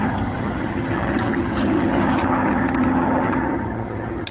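A steady, low, engine-like hum with a few faint clicks, easing slightly about three and a half seconds in.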